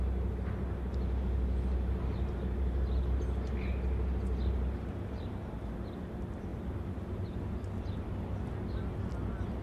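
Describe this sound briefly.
Pool water lapping, with small birds chirping now and then.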